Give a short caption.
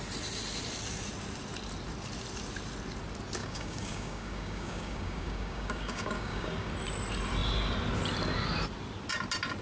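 Water being poured into the boiler of a Meccano MEC1 toy steam engine through its filler hole.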